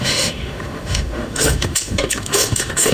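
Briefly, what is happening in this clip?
Close-miked eating of braised bream.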